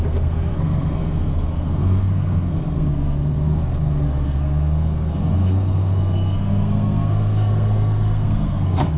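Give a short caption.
Caterpillar 938G wheel loader's diesel engine running under load, its pitch shifting as the machine works. A few sharp knocks cut through.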